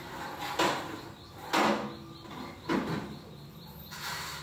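Metal baking tray being pushed onto the rack of a countertop electric oven, with three sharp clunks about a second apart, the second the loudest, then a softer knock near the end as the oven's glass door is shut.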